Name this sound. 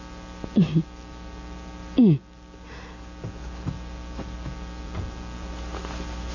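child voice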